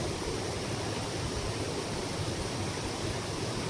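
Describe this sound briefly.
Srambang waterfall and the rocky stream below it: a steady, even rush of falling and running water.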